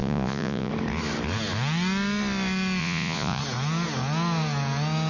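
Stihl chainsaw revving up about a second in and cutting into the oak trunk to drop the top, its engine pitch dipping and recovering as the chain bites, over a steady engine drone.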